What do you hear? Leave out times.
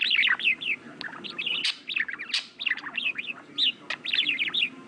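English budgerigar warbling.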